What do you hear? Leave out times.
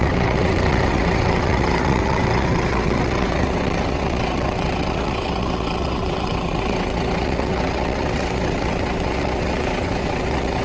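Mobile crane's diesel engine running steadily with a constant whine. Three sharp knocks come late on.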